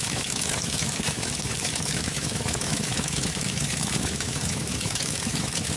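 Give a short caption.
Steady, even ambient noise with many small crackles running through it. It is the kind of masking background track that subliminal affirmations are hidden under.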